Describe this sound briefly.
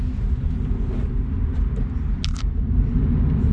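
Scattered small metallic clicks and rattles of pliers fitting a hose clamp onto a rubber fuel hose, over a steady low background rumble.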